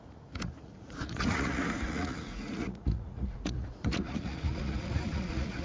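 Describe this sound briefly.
Trulinoya TS1200 baitcasting reel being cast and worked, over a low rumble.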